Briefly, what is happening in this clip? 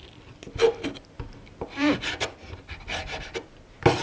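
Kitchen knife chopping on a wooden cutting board.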